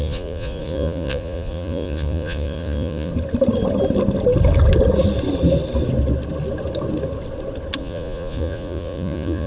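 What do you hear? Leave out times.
Scuba diver's regulator breathing underwater.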